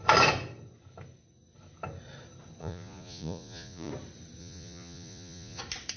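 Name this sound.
gas igniter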